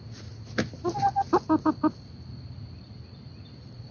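Chicken clucking: a quick run of about eight short clucks starting about a second in and lasting about a second, just after a single sharp tick.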